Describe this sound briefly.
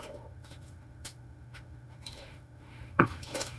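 Rustling and scattered sharp clicks and knocks as small plastic toy monster trucks are handled and someone shifts about on a carpet.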